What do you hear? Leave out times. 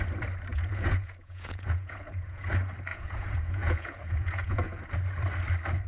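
Wind buffeting the microphone of an action camera mounted in an Optimist sailing dinghy, a steady low rumble, over water rushing and slapping along the hull, with frequent sharp splashes and knocks.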